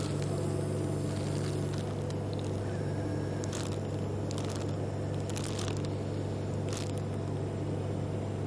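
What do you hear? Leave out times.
A steady low electrical or machine hum, with a few faint clicks and scrapes scattered through it.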